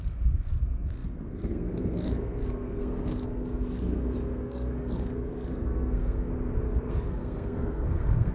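Domestic cat purring steadily, close to the microphone, with a steady low hum coming in about one and a half seconds in.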